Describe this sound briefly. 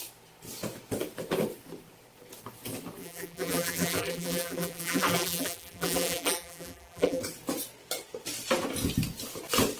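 Unboxing handling noises: a cardboard box being opened, with plastic wrap, a paper manual and a plastic accessory bag rustling and crinkling. Scattered knocks and clicks come in irregular clusters as items are picked up and set down on a wooden table.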